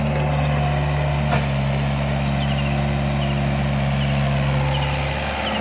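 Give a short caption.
Doosan DX55 mini excavator's diesel engine running under load as it digs and shifts soil, its note swelling and easing with the hydraulic work, with a couple of brief knocks.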